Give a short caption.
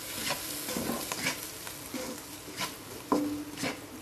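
Chili paste with shallots, garlic and tomato pieces sizzling in a nonstick wok, with a steady frying hiss under the scrape of a spatula stirring it. The spatula knocks and clicks against the pan now and then.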